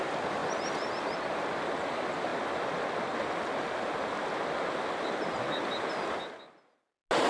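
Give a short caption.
River current rushing steadily.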